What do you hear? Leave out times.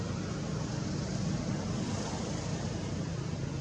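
A motor vehicle's engine running.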